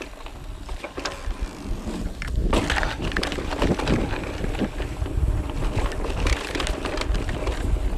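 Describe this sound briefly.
Mountain bike descending a dirt trail: tyre rumble and wind buffeting the camera microphone, with frequent sharp knocks and rattles from the bike over bumps.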